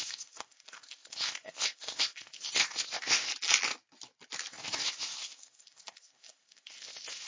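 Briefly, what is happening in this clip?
Foil wrappers of Panini Euro 2016 Prizm soccer card packs being torn open and crumpled by hand, crinkling in bursts with short pauses between.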